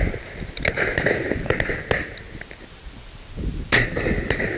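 Shotgun shots from several guns: a string of sharp reports, the loudest about a second in and just before four seconds, with fainter shots between.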